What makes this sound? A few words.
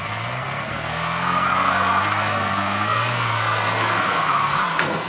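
4x4 truck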